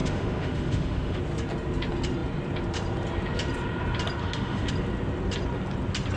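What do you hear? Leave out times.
Steady low engine rumble with several held tones.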